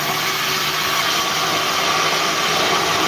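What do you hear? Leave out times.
Large vertical band sawmill running steadily, its blade sawing boards off a log, with an even, unbroken machine noise.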